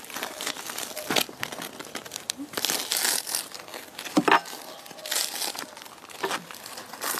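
Crusty bread loaves being torn apart by hand, the crust crackling and crinkling again and again.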